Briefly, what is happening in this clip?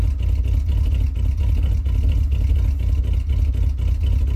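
Chevrolet Z71 pickup truck's engine idling steadily, a deep, even rumble from the exhaust.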